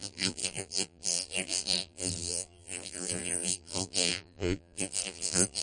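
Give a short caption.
The Noo-Noo, the Teletubbies' blue vacuum-cleaner character, making its snuffling, sucking vacuum noises: a rapid, irregular string of short hissy snorts and slurps.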